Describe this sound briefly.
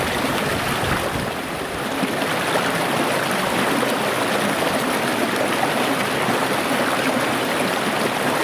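Small, clear river running over rocks: a steady, even rush of flowing water.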